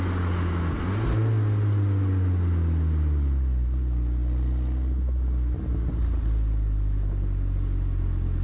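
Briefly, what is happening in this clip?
Exhaust note of a MK6 Volkswagen Golf R, its turbocharged 2.0-litre four-cylinder running an APR Stage 2+ tune, heard close to the tailpipe while driving.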